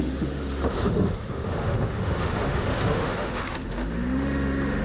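Ski-Doo Expedition snowmobile with a 900 ACE three-cylinder four-stroke engine running as it is driven up onto a wooden utility trailer. The track grinds and clatters over the deck boards for about a second, starting a second in. The engine then drops back to a steady idle on the trailer.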